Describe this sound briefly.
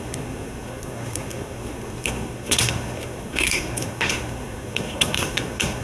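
Small screwdriver working tight screws out of a circuit board: irregular light clicks and scrapes of the metal tip on the screw heads.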